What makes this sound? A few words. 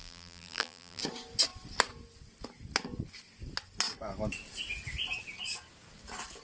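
spatula and wok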